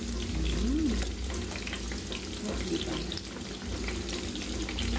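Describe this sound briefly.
Batter-coated tempura shrimp deep-frying in hot oil in a pan: a steady sizzle full of small crackling pops.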